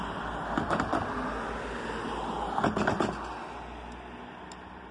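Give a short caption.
A car drives over a railroad grade crossing.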